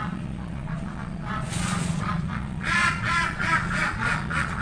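Domestic ducks quacking: a flurry of short, rapid calls that starts about one and a half seconds in and gets louder after about three seconds, over a low steady hum.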